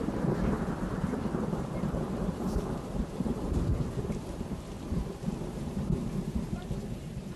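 Rolling thunder rumble with rain, a dense low rushing noise that starts suddenly and slowly dies away.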